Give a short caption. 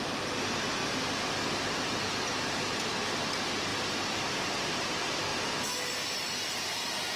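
Band sawmill running and cutting through a log, a loud, steady, even noise.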